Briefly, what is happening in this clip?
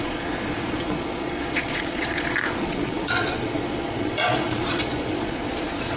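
A hand rubbing and crumbling rice flour with oil in a stainless steel bowl, with a few sharp clinks of the hand against the steel.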